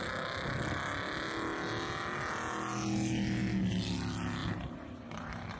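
A drag-racing car's engine running hard at full throttle, loudest about three and a half seconds in and then fading as it pulls away.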